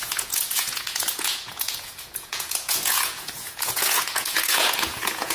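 A 2012 Topps Gypsy Queen trading card pack being torn open by hand, its wrapper crinkling and tearing in irregular crackles. The sharpest crackle comes just before five seconds in.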